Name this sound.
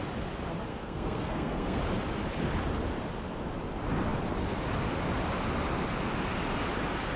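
ocean surf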